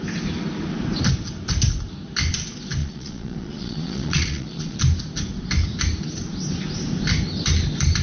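A crow pecking cat-food kibble from a metal bowl: a string of sharp clicks and taps, beak on metal and hard pellets, irregular over several seconds, with a faint low rumble underneath.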